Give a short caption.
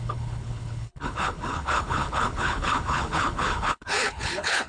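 Hand saw cutting wooden planks.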